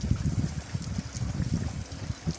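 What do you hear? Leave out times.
Water running and trickling at a concrete irrigation tank fed by a white lay-flat pipe, over an irregular low rumble that surges and fades.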